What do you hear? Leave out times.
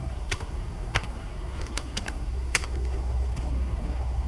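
Typing on a computer keyboard: irregular, spaced-out key clicks as a password is entered, over a steady low hum.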